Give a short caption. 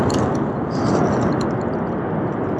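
Gloved hands handling a spinning rod and reel, making several brief, irregular scrapes and rustles over a steady rushing background.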